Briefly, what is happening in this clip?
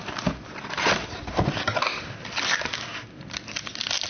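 Plastic wrapping on a box of trading cards being torn and crumpled as the box is opened.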